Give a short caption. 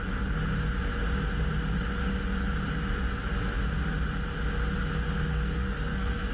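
Tanarg weight-shift microlight trike in level flight: its engine and pusher propeller drone steadily with no change in power, under a heavy rumble of wind on the wing-mounted microphone.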